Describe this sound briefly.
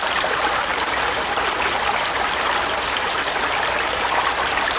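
Shallow forest stream running steadily over stones.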